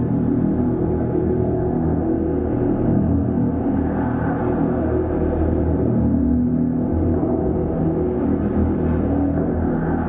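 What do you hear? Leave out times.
Experimental electroacoustic performance: a loud, steady drone of layered held tones over a deep rumble.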